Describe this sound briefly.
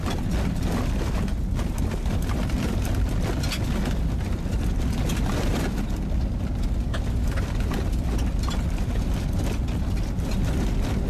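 Car driving on an unpaved gravel road: a steady low rumble of engine and tyres, with frequent short knocks and ticks from the gravel and bumps under the wheels.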